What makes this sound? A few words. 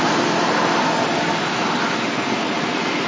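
vehicle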